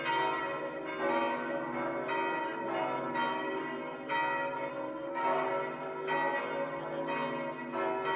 Soundscapes > Urban
Bells in Assisi
I've recorded the bells from the Saint Francis Basilica in Assisi. I've recorded them with a Tascam Dr 40-x and then I've used a denoiser, some eq and mastering. Enjoy DIY.
church, bells, field-recording, Italy